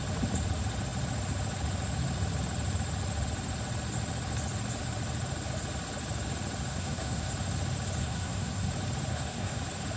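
Boat motor running steadily, a low even hum with a constant high hiss over it.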